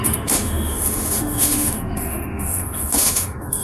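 A steel spoon pressing and smoothing a crumbly sweet mixture in a steel plate: soft scraping with a few light clicks of the spoon against the metal.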